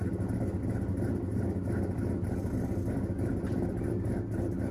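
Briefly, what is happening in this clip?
Chevrolet C10's cammed 5.3-litre LS V8 running at a steady cold-start idle, heard loud at the tailpipe.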